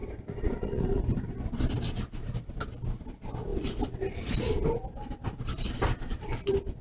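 Felt-tip marker scratching across paper in quick, irregular strokes as a signature is written.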